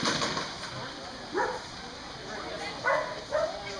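Dog barking: three short barks, the last two close together, after a loud sharp noise just after the start.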